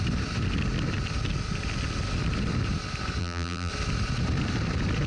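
Motorcycle engine running steadily while riding at speed on a dirt road, mixed with heavy wind rumble on the microphone.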